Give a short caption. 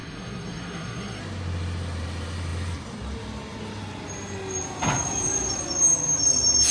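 Labrie Automizer automated side-loader garbage truck working curbside carts: its diesel engine revs up and down.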